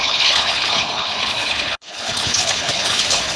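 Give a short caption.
A machine engine running steadily.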